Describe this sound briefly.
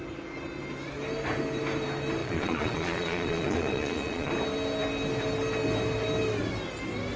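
Electric VNA turret truck running.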